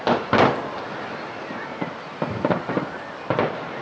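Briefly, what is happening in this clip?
Fireworks display: shells bursting in an irregular rapid series, about twenty sharp bangs with a steady rumbling haze between them.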